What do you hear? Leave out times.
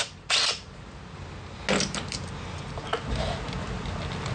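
Tools and metal or plastic parts clicking and clanking in about a dozen short, sharp bursts, some in quick pairs, over a steady low hum.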